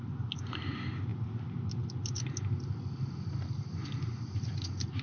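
Scattered light clicks and ticks of small wire connectors being handled and pushed together by hand, over a faint steady low hum.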